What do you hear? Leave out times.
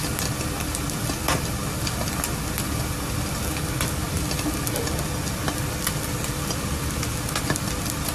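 French toast frying in a nonstick frying pan: a faint, steady sizzle with scattered pops and crackles. Later on come a few louder knocks and scrapes as a spatula works under the slice.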